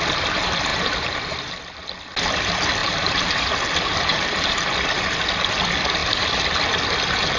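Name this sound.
running water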